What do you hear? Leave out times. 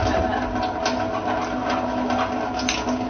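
Japanese alkaline water ionizer running with a steady hum.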